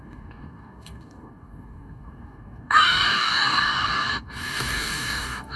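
A woman's breath hissing loudly through her mouth, starting about two and a half seconds in, in three long breathy hisses with short breaks between them. It is the sucking and blowing of air that cools a mouth burning from very spicy noodles.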